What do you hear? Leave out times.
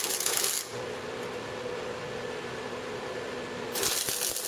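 MIG welding aluminium with a Lincoln Magnum 100SG spool gun: three bursts of arc crackle and hiss.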